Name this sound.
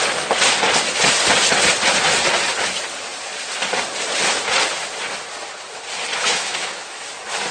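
wind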